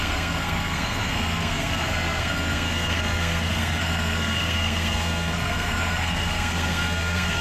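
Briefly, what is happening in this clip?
Heavy diesel earthmoving machinery running steadily.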